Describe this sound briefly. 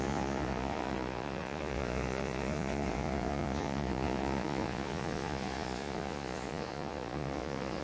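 Steady road-vehicle noise: a dense, even rumble and hiss with no breaks.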